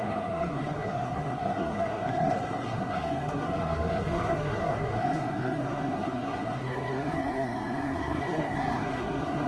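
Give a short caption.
Running noise inside a KiHa 110 series diesel railcar in motion.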